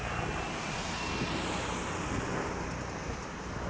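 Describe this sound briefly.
Fixed-wing aircraft engines running steadily.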